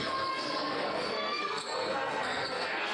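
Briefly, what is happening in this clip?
Live gym sound of a basketball game in play: a ball dribbling on a hardwood floor.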